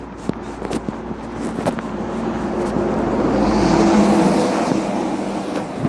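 A lorry drives past on the road close by, its engine and tyres growing louder to a peak about three and a half seconds in and then fading as it moves away. Footsteps on the pavement tap steadily throughout.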